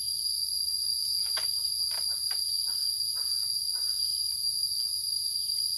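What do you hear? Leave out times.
Steady high-pitched insect chorus.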